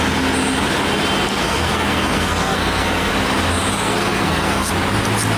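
A steady low hum over background noise, with a few faint clicks about five seconds in.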